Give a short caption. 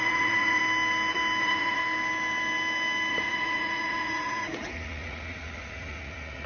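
Longer Ray5 10 W diode laser engraver running a job, its head tracing a square outline with a steady high-pitched whine.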